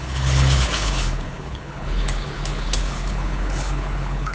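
Beaten egg and soy milk mixture trickling through a fine metal mesh sieve into a steaming tray, with a few light taps of a wire whisk against the sieve. A low steady hum runs underneath, louder in the first second.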